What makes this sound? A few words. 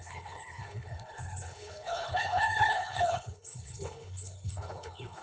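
rooster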